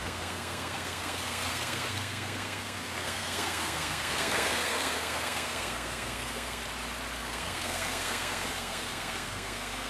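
Steady rushing of water, swelling louder about four seconds in, over a low drone whose note shifts every couple of seconds.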